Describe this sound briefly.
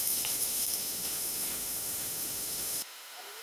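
A battered corn dog deep-frying in hot oil in a small saucepan.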